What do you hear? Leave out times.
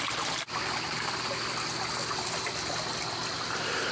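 Water trickling and splashing steadily into a garden pond, with a few very brief breaks.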